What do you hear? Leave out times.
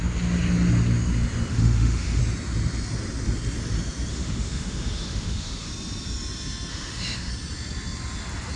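MJX F45 radio-controlled helicopter flying, its electric motor and rotor giving a thin high whine that shifts in pitch as it manoeuvres, over a low rumble of wind on the microphone.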